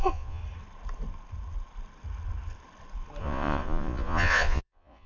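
Wet fishing net being hauled by hand over a wooden boat's gunwale, the mesh rustling and dragging with water splashing off it. A louder rush of net and water builds about three and a half seconds in and cuts off abruptly.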